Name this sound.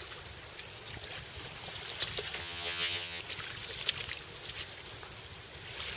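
waves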